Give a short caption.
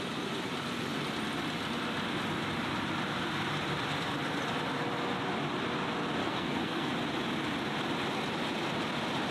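Tractor engine running steadily under load while pulling a New Holland round baler, with the baler's pickup and bale chamber working through windrowed hay.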